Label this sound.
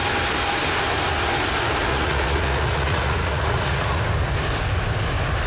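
jet engine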